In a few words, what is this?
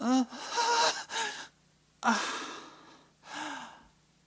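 human voice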